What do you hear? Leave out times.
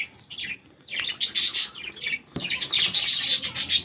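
Caged aviary birds chirping and squawking: many short, high, quick calls, one after another.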